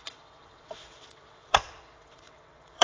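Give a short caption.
Axe chopping a notch into a birch log that rests on a wooden chopping stump.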